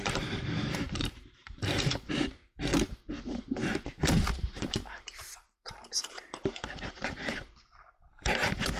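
Camera handling noise: a run of knocks, thuds and scrapes as the camera is moved about and bumped. The two loudest knocks come about three seconds and about four and a half seconds in.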